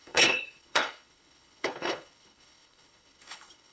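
A metal cocktail mixing tin and bar items being handled and set down on the bar top: sharp clanks, the first with a brief metallic ring, then more knocks about a second apart and a faint one near the end.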